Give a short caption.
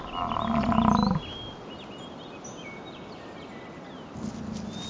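American bison giving a series of low calls.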